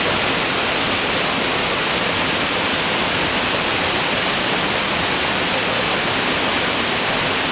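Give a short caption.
Waterfall: a steady, even rush of falling water that never changes.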